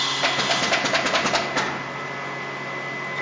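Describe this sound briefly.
Bolt cutters working at steel zigzag sofa springs: bursts of quick metallic clicks and rattles.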